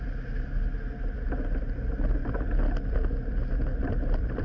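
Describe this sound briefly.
Vehicle engine running steadily while driving along a rough dirt track, with a low rumble.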